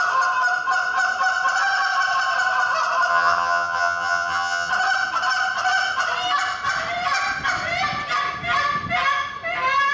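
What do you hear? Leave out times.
Goose call blown in a calling-contest routine.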